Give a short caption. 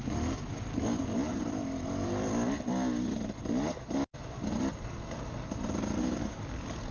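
Enduro motorcycle engine revving up and down as it is ridden off-road, the pitch repeatedly rising and falling with the throttle.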